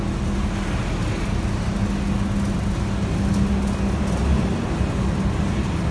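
Steady city street noise of road traffic, with a constant low hum running under it.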